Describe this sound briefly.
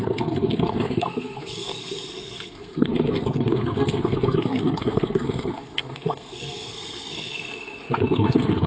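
Scuba diver breathing through a regulator underwater, heard from the diver's own camera.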